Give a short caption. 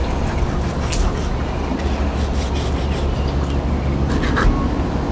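Fillet knife skinning a snapper fillet on a cutting board: faint scraping and rubbing of the blade along the rough skin and the board, with a few light clicks, over a low steady rumble.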